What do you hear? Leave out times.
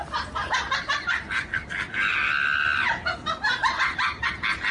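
A woman's rapid, high-pitched giggling laughter.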